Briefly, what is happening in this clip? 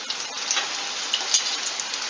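Potato patties shallow-frying in hot oil in a non-stick pan: a steady sizzle with scattered crackles and small pops.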